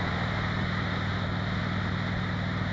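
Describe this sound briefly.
Harley-Davidson motorcycle's V-twin engine running steadily at road speed, with wind rushing over the microphone.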